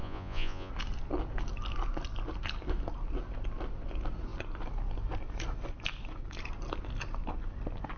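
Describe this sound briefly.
Close-miked chewing and crunching of a large prawn, with many short, sharp crunchy clicks.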